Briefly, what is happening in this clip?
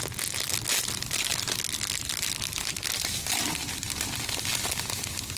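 Groundbait being handled and poured.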